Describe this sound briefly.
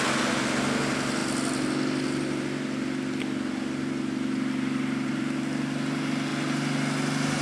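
A 1963 Morris FFK-140 truck's engine running as it drives, its pitch shifting up and down with the road speed.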